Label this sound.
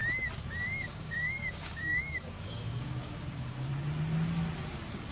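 animal call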